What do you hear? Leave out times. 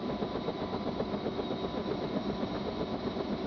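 Helicopter running on the ground with its rotor turning, a steady engine sound with a fast, even pulsing.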